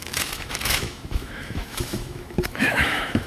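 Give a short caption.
Thin Bible pages being turned by hand, with irregular rustles and crinkles and a few soft knocks.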